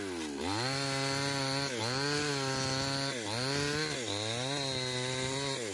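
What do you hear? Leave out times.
Gasoline chainsaw ripping lengthwise through an old coconut-palm log.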